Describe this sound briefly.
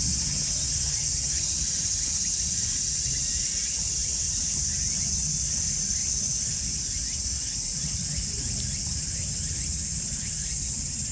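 A dense chorus of insects buzzing steadily at a high pitch, unchanging throughout.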